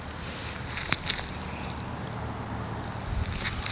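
Insects trilling in one steady, unbroken high-pitched drone, with a single click about a second in.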